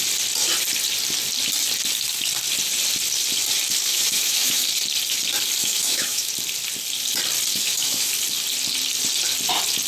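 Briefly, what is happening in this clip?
Tofu cubes frying in hot oil in a wok: a steady sizzle with scattered pops. There are occasional clicks and scrapes as a spatula turns the pieces.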